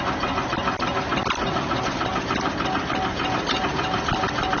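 Wet wipes making and packing machine running: a steady mechanical clatter with a fast, regular ticking.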